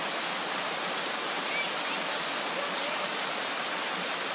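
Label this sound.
waterfall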